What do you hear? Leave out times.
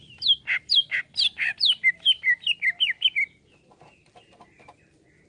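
Greater green leafbird (cucak ijo) singing in four bouts of rapid, quickly repeated whistled notes.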